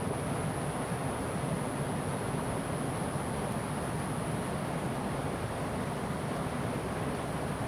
Sound of water, Insect sounds, River, In the center of the river
Zoom H2n MS+XY